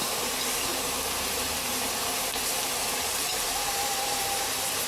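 Onions frying in a steel pot with a steady, quiet sizzle, and a few faint taps as sliced mushrooms are pushed in on top.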